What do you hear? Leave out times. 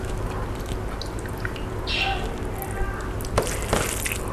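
Bare hand squeezing and mixing rice with mutton curry gravy on a steel plate: soft wet squishing and irregular small clicks, over a steady low hum.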